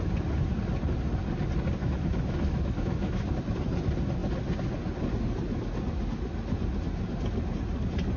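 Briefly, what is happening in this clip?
Conveyor car wash tunnel equipment running.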